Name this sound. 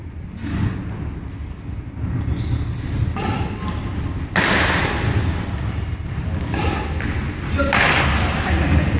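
badminton racket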